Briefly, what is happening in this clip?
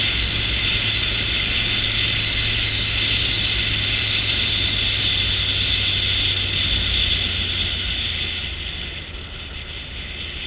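Motorcycle riding along a mountain road, heard from a camera mounted on the bike.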